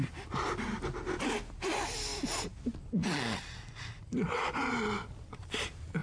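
A man breathing hard in a string of gasps and sighs, some carrying short voiced moans, repeated every second or so.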